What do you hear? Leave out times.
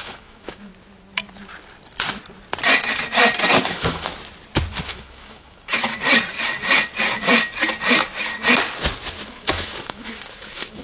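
Firewood being gathered and handled: dry sticks snapping and cracking, footsteps on dry leaf litter, and pieces of split wood set down.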